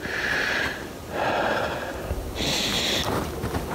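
A man breathing hard in a steady run of noisy breaths, about one a second, with a few faint clicks between them.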